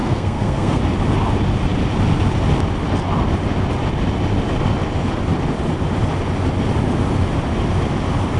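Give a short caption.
Motorcycle riding at road speed: steady wind noise on the bike-mounted camera's microphone over the low hum of the bike's engine.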